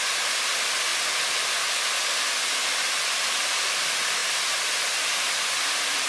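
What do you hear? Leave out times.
Steady, unbroken hiss of rushing water.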